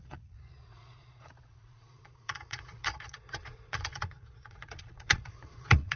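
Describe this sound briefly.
Metal parts and tools being handled while electrical conduit and wiring are fastened: scattered clinks, rattles and scrapes.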